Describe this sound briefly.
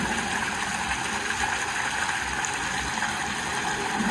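Steady splashing and trickling of water pouring into a koi pond from its return outlet, with the pond's circulation jets rippling the surface.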